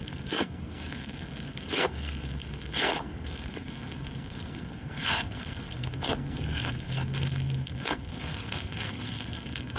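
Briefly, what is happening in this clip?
Inflated, clay-heavy butter slime being pressed, spread and folded by hand, giving irregularly spaced sharp pops and crackles as trapped air escapes: the sizzles typical of this slime.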